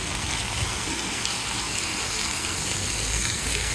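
A fountain spraying, its water falling into the basin in a steady splashing rush.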